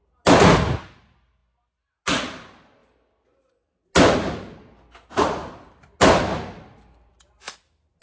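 AR-15-style pistol fired semi-automatically at an indoor range: five single shots at uneven intervals, each with a short reverberant tail, the second one weaker. A faint click near the end.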